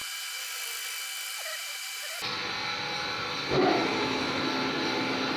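Boring machine's spindle running with its cutter taking a pass across the main bearing cap seats of a cylinder block: a steady high whine with several steady tones. The sound changes abruptly about two seconds in, with a brief louder burst of noise about three and a half seconds in.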